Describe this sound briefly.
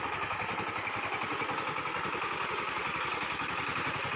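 The 20 hp single-cylinder diesel engine of a SIFANG walking power tiller running steadily under load as it pulls its plough share through flooded paddy mud, puddling the field.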